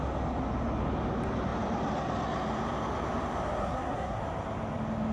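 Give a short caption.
Class 43 HST diesel power car running past at close range with its coaches, engine note and wheels on the rails mixed.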